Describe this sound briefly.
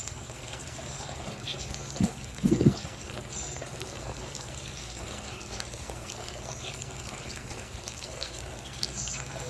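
Water trickling steadily.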